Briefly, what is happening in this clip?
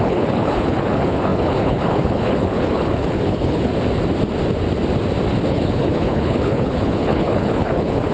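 2004 Mini Cooper S at speed on a track, heard as a steady, loud rush of wind and road noise with no distinct engine note standing out.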